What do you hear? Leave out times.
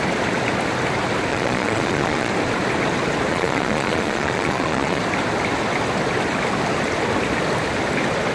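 Steady rushing of river water running under and beside the ice of a partly frozen river.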